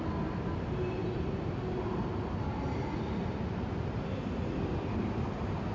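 E3 series Shinkansen running slowly over curved track: a steady rumble of wheels on rail with faint thin squealing tones. Rapid wheel clicks start near the end.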